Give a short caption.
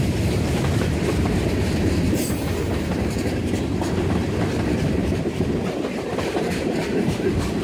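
Freight cars of a long train rolling past close by: a loud, steady rumble and rattle of wheels on the rails, with brief high wheel squeals about half a dozen times.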